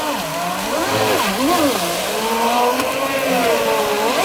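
Water-cooled brushless electric motor of a HydroPro Inception RC racing boat whining at speed, its pitch rising and falling again and again as the throttle and turns change, over the hiss of spray.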